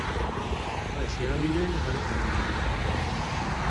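Steady, even rushing noise with a low rumble beneath it, the kind made by an airplane passing high overhead or by wind, with faint far-off voices about halfway through.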